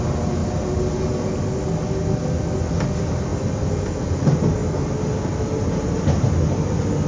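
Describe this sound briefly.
SNCF Z 20827, a Z2N double-deck electric multiple unit, standing at the platform with its on-board equipment running: a steady hum with several tones that drift slightly in pitch, and a few faint clicks.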